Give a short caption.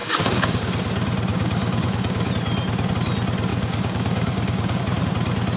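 Tractor engine cranked and started.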